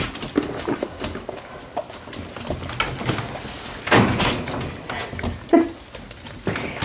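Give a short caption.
Miniature Jack Russell terrier puppies scampering and scrabbling, their claws clicking and pattering on a wooden floor and scratching in a plastic laundry basket.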